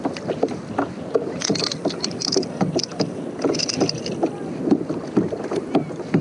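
Spinning reel being cranked to bring in a small hooked flounder, with irregular knocks and water lapping against a plastic fishing kayak's hull.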